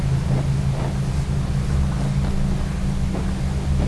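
A loud, steady low hum with a rumbling noise beneath it, unchanging throughout.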